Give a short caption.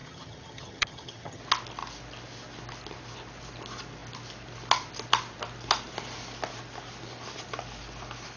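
A corgi licking yogurt from a plastic cup held to its mouth: irregular clicks of tongue and teeth on the plastic.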